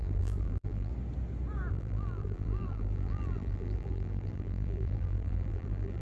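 Steady low rumble of wind on the microphone at the waterfront, with a bird calling about five times in quick succession between one and a half and three and a half seconds in, each a short arching chirp.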